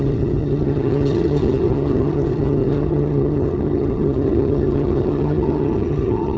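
Loud, steady rocket-engine roar with the weight in the deep low end, easing off a little near the end. A few short high beeps sound about five and a half seconds in.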